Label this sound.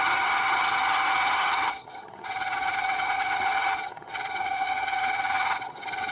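key cutting machine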